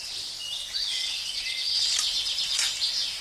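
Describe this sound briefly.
Woodland birds singing throughout.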